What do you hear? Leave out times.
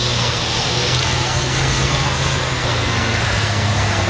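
Two jet skis running at high speed, a steady engine drone whose pitch rises and dips a few times as the riders work the throttle, over a wash of background noise.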